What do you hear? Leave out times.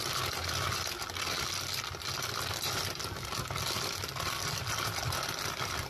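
Crinkling and rustling of a plastic bag of dried tagliatelle nests as it is pulled open and handled.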